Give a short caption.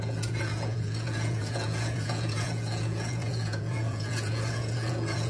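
A long-handled steel spoon stirring sugar and water in an aluminium saucepan, with many small scrapes and clinks of metal on metal. A steady low hum runs underneath.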